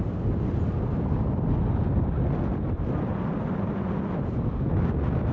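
Wind noise on the microphone of a paraglider pilot's action camera in flight: a loud, steady rush of airflow buffeting the mic, heaviest in the deep rumble.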